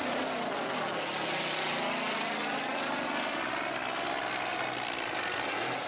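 Diesel semi-truck engine running hard under heavy load as it drags a weight-transfer pulling sled, its pitch rising and falling.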